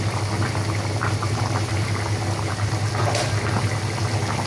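Chicken and small-fish curry bubbling at a steady boil in a pot, a dense crackle of small bubbles over a steady low hum. A single sharp click about three and a half seconds in.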